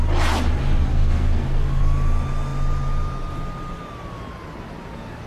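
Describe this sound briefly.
Siren wailing.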